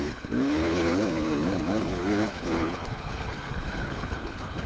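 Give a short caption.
Off-road motorcycle engines revving hard and falling back over and over, their pitch rising and dropping as the bikes are ridden over rough ground.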